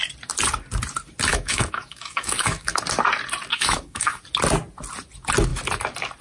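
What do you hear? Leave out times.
Clear slime being stretched, pressed and squeezed by hand, giving a rapid run of sticky clicks and little pops of trapped air.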